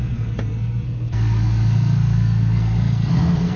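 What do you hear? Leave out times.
A big-single-turbo Mustang engine idles steadily.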